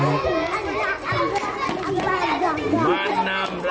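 Many children's voices shouting and calling over one another at once while they play kabaddi.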